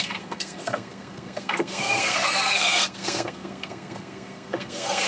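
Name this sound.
power drill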